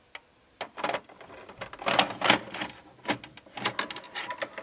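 A VHS cassette pushed into a JVC HR-A37U VCR, the front-loading mechanism drawing it in and seating it: a string of clicks and clunks, the loudest about two to three seconds in.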